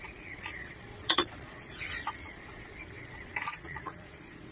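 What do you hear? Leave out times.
Stir-fry of luffa, baby corn and minced chicken sizzling faintly in a wok, with a few sharp ticks.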